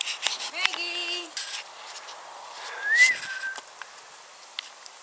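A short whistle-like call: one clear note that rises and falls about two-thirds of the way through. An earlier, lower call comes a couple of seconds before it, and a sharp rustle or click comes near the start.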